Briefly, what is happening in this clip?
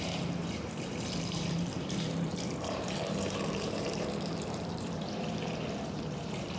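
A thin stream of water pouring and splashing steadily into a glass bowl of grated potato, filling it to rinse the shreds.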